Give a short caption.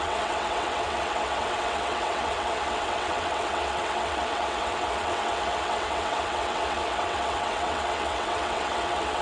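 Film projector running: a steady whir and hiss with a low hum, unchanging throughout.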